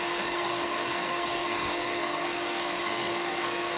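Okamoto 1224-DX surface grinder running with its grinding wheel spinning before it reaches the work: a steady hum under a high whine and even hiss, with no change in the sound.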